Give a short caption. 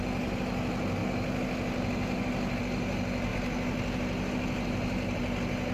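Tractor engine running steadily under load, pulling a meadow harrow across grassland.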